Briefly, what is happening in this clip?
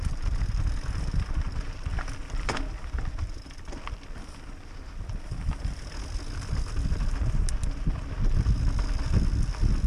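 Scott Spark mountain bike riding fast down dirt singletrack, heard from a camera mounted on the bike: wind buffeting the microphone, with tyres rolling on dirt and the bike rattling over bumps.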